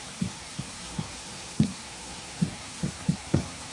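Marker writing on a whiteboard: about nine soft, low taps at an uneven pace as the tip meets the board stroke by stroke, over a faint steady hum.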